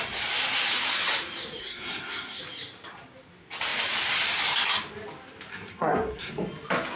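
Plaster of Paris being pressed and smeared by hand onto the wire mesh of a false-ceiling frame: a rough scraping hiss in two stretches, with a short pause between. A sharp knock comes about six seconds in, followed by a few smaller knocks.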